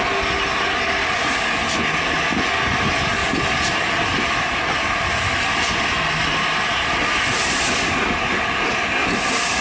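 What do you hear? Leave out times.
Steam locomotive 60009, an LNER A4 Pacific, rolling slowly with a steady hiss of steam.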